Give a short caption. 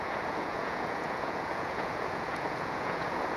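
Heavy rain falling steadily on a paved street and roofs, a dense, even hiss with no break.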